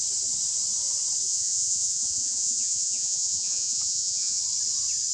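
Insects droning steadily at a high pitch, with a few faint short chirps over it.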